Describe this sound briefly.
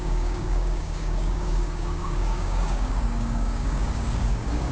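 Fishing boat's engine running with a steady low rumble.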